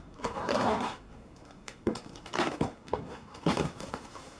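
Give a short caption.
Packing tape being peeled and torn off a cardboard box, with cardboard flaps rustling and scraping as the box is opened.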